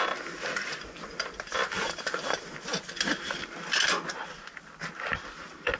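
Rustling and light clicking of a person moving about in caving rope gear, with sharp knocks about three and a half seconds in and twice more near the end.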